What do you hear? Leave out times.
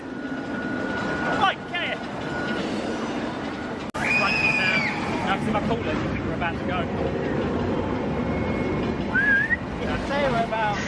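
Steady rumble of a roller coaster running on its track.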